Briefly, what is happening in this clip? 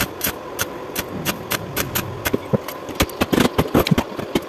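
Irregular sharp metallic clicks and clinks as the steel frame and axle of a wheelbarrow are handled and knocked during a welding repair, over a steady faint hum.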